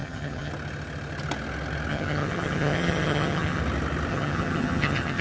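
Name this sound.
pickup truck engine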